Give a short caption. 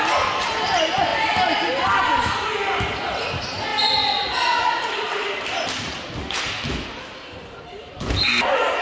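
Basketball game in a gym: voices and shouts echo around the hall and a ball is dribbled.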